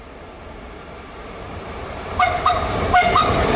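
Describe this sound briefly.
Electric train approaching and passing through a station, with two short horn blasts just before it is closest.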